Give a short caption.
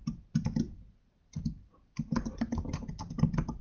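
Typing on a computer keyboard: a run of key presses in irregular bursts.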